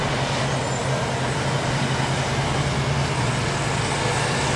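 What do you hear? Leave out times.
Heavy diesel earthmoving machinery running: a motor grader.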